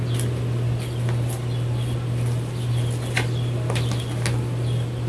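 Sphynx kitten tussling with a toy mouse in a fabric pet bed: a few light taps and rustles, over a steady low hum, with faint short high chirps repeating.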